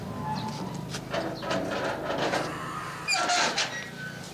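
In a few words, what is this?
motorcycle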